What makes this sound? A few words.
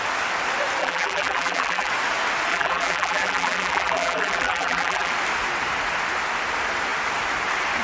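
applause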